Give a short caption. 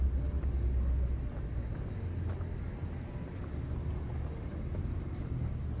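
Street traffic.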